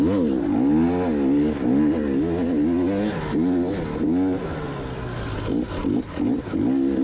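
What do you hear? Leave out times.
Dirt bike engine being ridden hard, revving up and dropping back again and again as the rider works the throttle and gears.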